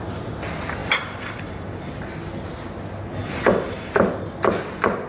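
A kitchen knife chopping green peppers on a cutting board: one sharp knock about half a second in, then five more near the end, about two a second.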